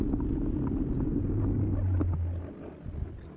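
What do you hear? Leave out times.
Low, loud rumble of wind and road noise on the microphone of a camera mounted on a moving bicycle.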